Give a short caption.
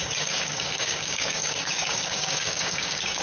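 Chicken pieces frying in hot oil in a kadhai: a steady sizzle with dense, fine crackling.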